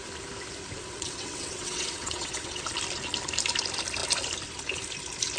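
Water poured from a jug into a pressure cooker, splashing onto the mutton and oil; the pour starts about a second in and runs on steadily.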